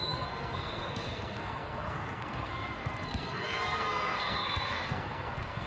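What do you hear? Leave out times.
Indoor volleyball rallies in a large, echoing hall: the ball being struck and bouncing on the court, players calling out, over a constant babble of crowd voices.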